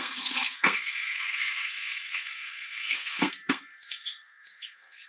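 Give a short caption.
Kitchen tap running into a metal pot as sticky rice is rinsed and stirred by hand, with a few sharp clicks.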